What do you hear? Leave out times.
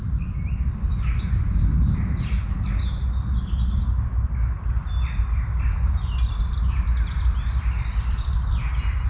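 Woodland songbirds chirping and singing, many short high calls overlapping, over a steady low rumble.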